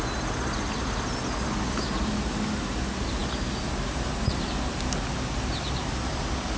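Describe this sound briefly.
Outdoor ambience.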